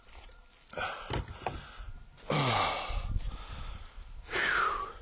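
A man sighing with effort while loading firewood: a low sigh with a falling voice a little after halfway, and a second, higher falling sigh near the end. A couple of short knocks about half a second in.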